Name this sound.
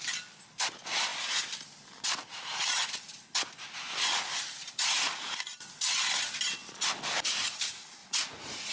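snow scraping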